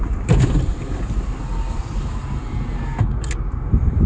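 Car driving on a dirt track, heard from inside the cabin: a steady low rumble of tyres and road noise. A knock comes about half a second in, and a sharp short click near the end.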